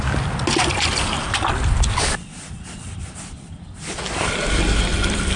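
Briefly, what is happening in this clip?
Hands handling fishing tackle and a caught crappie.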